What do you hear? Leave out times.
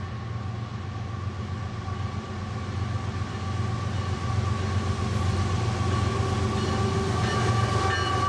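Two CSX diesel freight locomotives approach and pass, a deep steady engine drone with a higher whine, growing louder as they near.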